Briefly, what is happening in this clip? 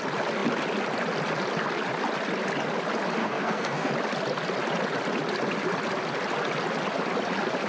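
Small mountain stream running over rocks beneath shelves of ice.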